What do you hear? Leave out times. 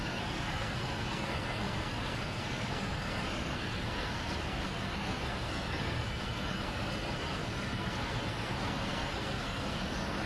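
Steady rush of engine, tyre and wind noise heard inside a car driving along a narrow mountain road.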